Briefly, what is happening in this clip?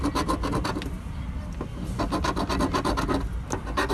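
A scratch-off lottery ticket being scratched, the coating scraped off in quick repeated strokes, with brief pauses between runs.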